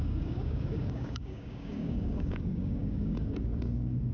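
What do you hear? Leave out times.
Steady low rumble of wind and road noise picked up by a camera on a road bike being ridden, with many small clicks and knocks scattered throughout.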